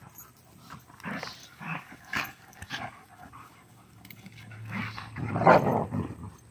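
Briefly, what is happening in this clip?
Dogs play-fighting, growling in short irregular bursts.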